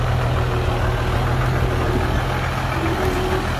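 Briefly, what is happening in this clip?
Hyundai dump truck's diesel engine running as the loaded truck drives.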